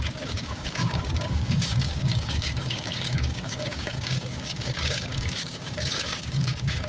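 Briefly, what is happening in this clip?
Inside a car driving through heavy rain: the low, uneven rumble of the car and its tyres on the waterlogged road, with rain hitting the windshield and roof.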